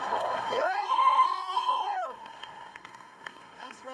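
A long, high-pitched vocal whoop that rises, holds for about a second and falls, loud through the hall; after about two seconds it gives way to scattered applause and claps from the audience.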